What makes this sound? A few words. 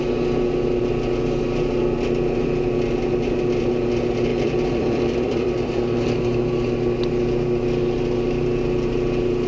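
drill press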